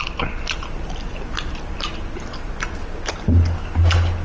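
A man chewing food close to the microphone: scattered wet mouth clicks and smacks. A low steady hum comes in about three seconds in.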